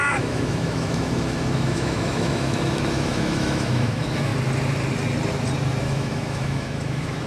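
Baby monkey gives one short, shrill cry at the very start, rising in pitch, over a steady low hum.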